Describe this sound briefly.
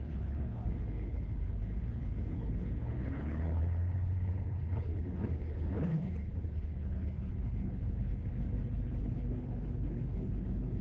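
Motorcycle engine running at low revs on the move.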